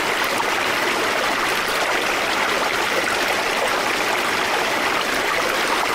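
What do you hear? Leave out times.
Steady rush of flowing river water, even throughout, with a faint steady high note running through it.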